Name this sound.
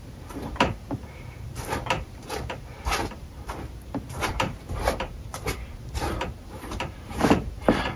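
hand on canvas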